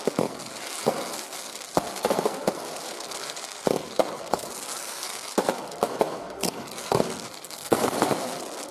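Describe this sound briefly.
Fireworks going off in a dense series of sharp bangs and pops, with crackling between them.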